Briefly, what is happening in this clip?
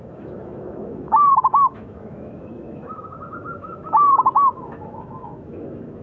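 Zebra dove cooing.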